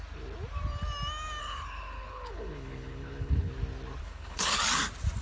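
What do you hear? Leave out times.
Domestic cat caterwauling at a dog: long drawn-out yowls that slide down in pitch, the last one low and steady.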